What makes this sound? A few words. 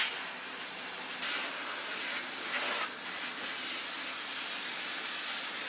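vacuum cleaner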